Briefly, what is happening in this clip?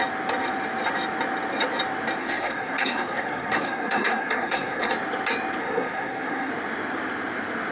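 Metal poker scraping and knocking on the perforated steel burner grate of a Kostrzewa Platinum Bio 16 kW pellet boiler, breaking up the thick slag and ash left after a day of burning pellets.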